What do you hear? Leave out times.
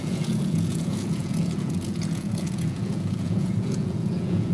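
Egg-coated bread frying in oil in a nonstick pan: a steady crackling sizzle, with a few light clicks as a fork presses and nudges it. A steady low hum runs underneath.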